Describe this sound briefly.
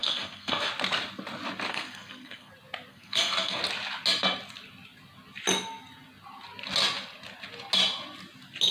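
Metal mesh strainer knocking and scraping against a glass bowl as tamarind pulp is pressed through it by hand: a series of irregular clinks and taps, a few with a short ringing tone.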